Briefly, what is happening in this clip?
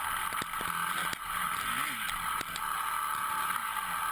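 Dirt bike engine running at trail speed, its revs rising and falling with the throttle, with many short knocks and rattles from the bike bouncing over the rough track.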